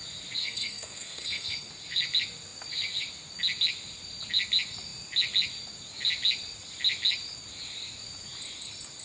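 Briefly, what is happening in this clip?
Night insect chorus of crickets and cicadas: a steady high-pitched trilling, with light wind.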